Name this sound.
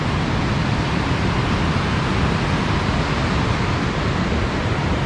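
rushing noise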